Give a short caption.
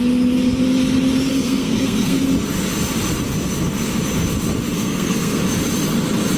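Airbus H130 helicopter's turbine and rotor running on the ground.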